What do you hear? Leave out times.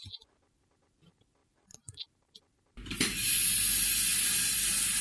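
A few faint small clicks as parts of the octagonal watch bezel are handled.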